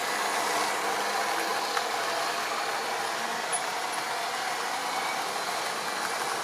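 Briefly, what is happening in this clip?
OO gauge model train running on the layout's track: a steady whirr of the locomotive's small electric motor and the wheels on the rails, with a faint low hum that rises and falls a little.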